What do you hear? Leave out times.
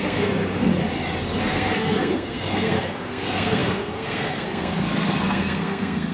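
Class 221 Super Voyager diesel multiple unit passing through at speed, its underfloor diesel engines and wheels on the rails. The sound builds steadily as it approaches.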